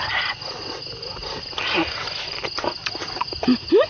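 Night insects chirring, a steady high-pitched pulsing trill, with scattered short clicks from eating. A brief rising vocal groan comes near the end.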